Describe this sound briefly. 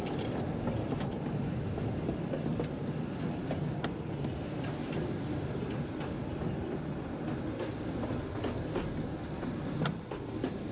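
Small 0-4-2 steam tank locomotive running along the track, heard close up from its side: a steady running noise of the engine and wheels, with a few sharp clicks from the wheels on the rails along the way.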